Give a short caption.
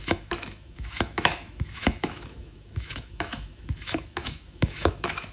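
Yu-Gi-Oh! trading cards being flicked off a hand-held stack one by one and set down on a table.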